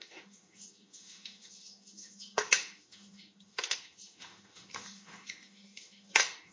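Close-up hand-eating sounds: wet chewing and mouth noises, with fingers picking at fish and rice on a steel plate. A few sharp clicks stand out, about two and a half seconds in, a second later, and a louder one near the end.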